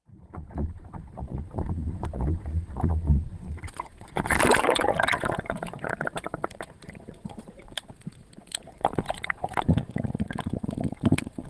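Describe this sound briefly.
Water splashing, sloshing and gurgling around a camera that moves between underwater and the surface.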